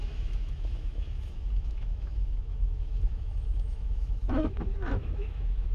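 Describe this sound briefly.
Steady low rumble of a car's engine and road noise heard from inside the cabin on a wet road.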